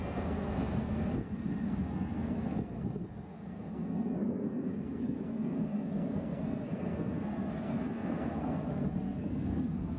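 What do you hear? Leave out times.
Twin jet engines of a Lion Air Boeing 737 running at takeoff power.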